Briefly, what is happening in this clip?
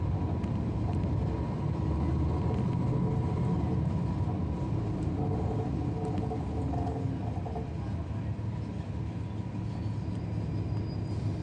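Cummins ISL9 diesel engine and ZF Ecolife six-speed automatic of a 2011 NABI 416.15 transit bus, heard from the rear of the cabin while riding.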